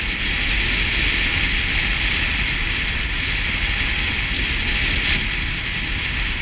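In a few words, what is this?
wind noise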